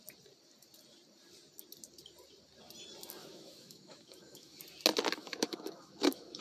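Rain pattering and dripping close to the microphone, heard as many small scattered ticks over a soft hiss. A few louder sharp sounds come about five seconds in and again a little after six.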